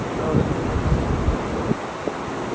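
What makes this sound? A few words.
rushing noise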